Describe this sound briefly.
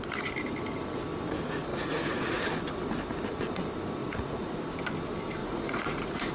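Hard plastic clicks and snaps as the housing of a Kidde P12040 photoelectric smoke alarm is worked and pulled apart by hand, its retaining clips releasing. A few scattered clicks come first.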